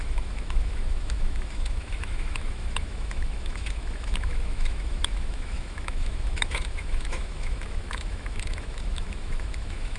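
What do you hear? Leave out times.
Wind and handling noise on a body-worn camera's microphone: a steady low rumble with scattered small clicks and knocks.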